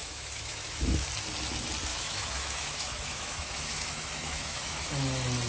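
Paella pan of rice sizzling and crackling on the heat as the socarrat crust forms on the bottom. There is a single thump about half a second in.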